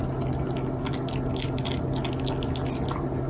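Shiba Inu puppy eating dry kibble from a stainless steel bowl: faint, irregular crunches and clicks of chewing, eating heartily.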